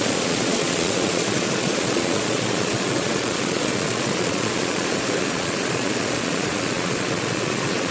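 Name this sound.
rain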